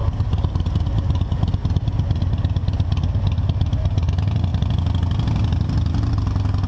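Motorcycle engine running steadily while cruising at low speed, a low even pulsing note with no revving.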